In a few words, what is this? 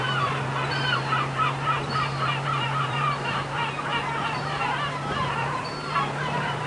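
birds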